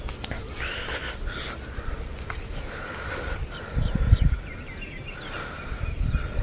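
Outdoor ambience with a short, high-pitched chirp repeating about once a second and fainter chirping beneath it. Low rumbles on the microphone come and go, strongest about halfway through and near the end.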